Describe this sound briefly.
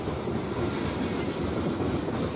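Mixed manifest freight train rolling past close by. The wheels of its tank cars, covered steel coil cars and lumber-laden centerbeam flatcars run over the rails with a steady, loud rumble and clickety-clack.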